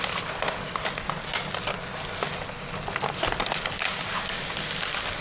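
Brown paper food wrapping being unfolded and rustled open around a bundle of satay skewers, with scattered crinkles and light clicks.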